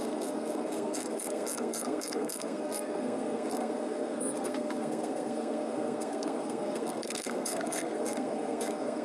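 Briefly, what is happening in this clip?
Ratchet wrench clicking in quick runs now and then, with scattered sharp metal clinks of tools, over a steady background hum.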